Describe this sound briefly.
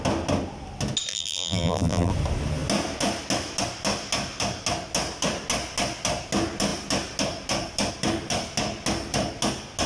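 Body hammer tapping on a car's sheet-metal door panel to work out a dent: a few irregular blows.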